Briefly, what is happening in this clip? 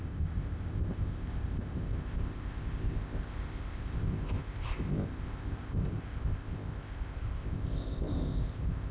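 Street traffic: a steady rumble of passing motorbike and car engines.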